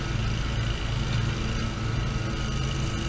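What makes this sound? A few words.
lawn mower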